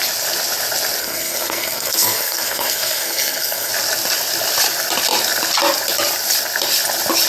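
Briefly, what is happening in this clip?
Kurma gravy bubbling and spitting on the stove while mashed potato is scraped off a steel spoon into it and stirred in, with the spoon and ladle clinking and knocking against the bowl and metal pot.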